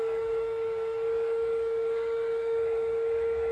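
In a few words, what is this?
air pump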